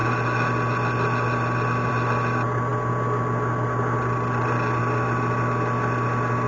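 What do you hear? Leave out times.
Metal lathe running steadily while small chamfers are cut on the edges of parts.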